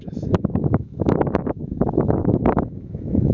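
Gusty wind buffeting the camera microphone in loud, irregular blasts.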